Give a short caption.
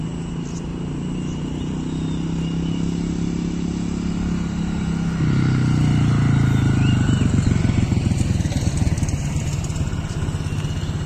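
Road traffic: motor vehicle engines running and passing, a low drone that swells and fades with some rising pitch.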